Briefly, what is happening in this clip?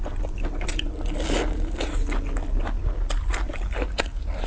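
Close-miked chewing and biting of fried dough sticks (youtiao): irregular crisp, crunchy clicks and wet mouth sounds, with a steady low hum underneath.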